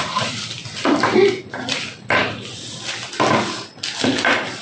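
Small wrapped KitKat chocolate bars being slid around and set down on a wooden tabletop by hand: irregular soft taps and crinkles of the plastic wrappers.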